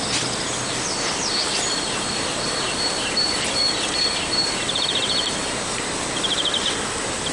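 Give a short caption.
Outdoor insect chorus.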